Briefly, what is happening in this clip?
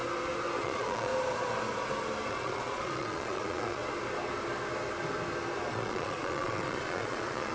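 Electric hair clippers running with a steady buzz as they shave the sides of a head down to the skin.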